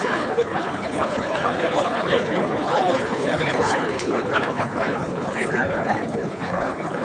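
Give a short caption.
Hubbub of many guests talking at once in a large hall: overlapping party chatter at a steady level.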